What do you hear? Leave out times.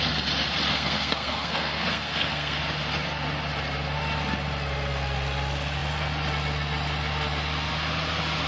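Bobcat 864 track skid steer's 73 hp diesel engine running steadily as the machine drives and works its bucket.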